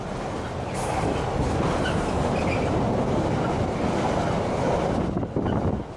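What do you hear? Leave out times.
A GB Railfreight Class 66 diesel locomotive passes close by at the head of a container freight train.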